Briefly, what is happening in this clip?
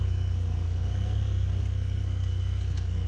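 Vehicle engine running as it drives slowly over a snowy dirt track, heard from inside the cab: a steady low drone whose pitch rises and falls a little with the throttle.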